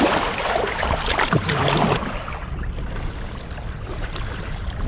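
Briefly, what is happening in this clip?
Kayak paddle strokes splashing, with water rushing along the hull of a sit-on-top fishing kayak and wind rumbling on the microphone.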